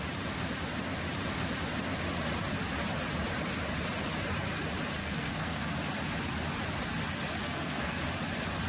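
Heavy rain pouring steadily onto a flooded street, a dense, even rushing hiss.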